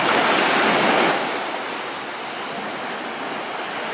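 Small waves washing up on a sandy beach: a louder surge for the first second and a half, then a steady, softer wash.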